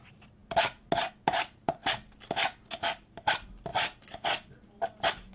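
Emery-board nail file scraped down along the edge of a wooden birdhouse, cutting off the excess decoupage napkin paper, in short repeated strokes about two a second that start about half a second in.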